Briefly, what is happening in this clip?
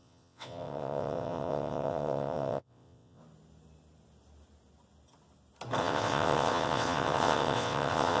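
Central Machinery (Harbor Freight) 8-inch 5-speed bench drill press motor and belt drive running, very noisy, almost like a diesel engine knocking. The owner traces the noise to the top end: pulleys not tightened down on the spindle and motor shaft, and the belt rubbing on a wire clamp.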